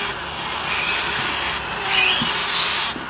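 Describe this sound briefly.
Parrot chicks begging while being syringe-fed.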